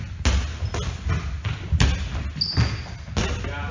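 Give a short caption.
Foam dodgeballs thudding and bouncing on a sports-hall floor, with sharp knocks scattered throughout. Players' voices and shouts mix in, all echoing in the large hall.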